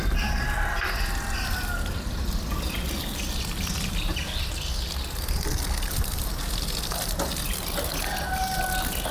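Water being poured out and trickling onto the ground: a root-stimulant fertilizer solution being watered onto plants.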